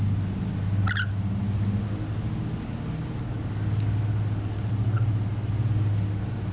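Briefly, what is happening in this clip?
Rainbow lorikeet hissing in a threat display.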